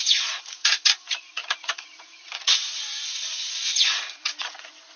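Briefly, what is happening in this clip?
Woodworking sounds: a long run of sharp clicks and knocks as bar clamps are set and tightened on pallet boards.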